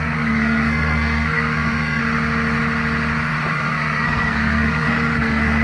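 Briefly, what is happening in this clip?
Timber forwarder's diesel engine running steadily while its hydraulic crane swings logs. The engine note shifts slightly as the boom works, with a couple of light knocks.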